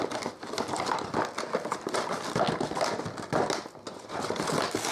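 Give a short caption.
A cardboard toy box being opened by hand, its plastic packaging and cardboard insert handled, giving irregular crinkling and crackling.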